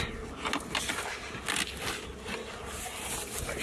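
Metal pry bar working into the joint between stacked polystyrene hive boxes as they are pried apart: low scraping with two sharp cracks about a second in.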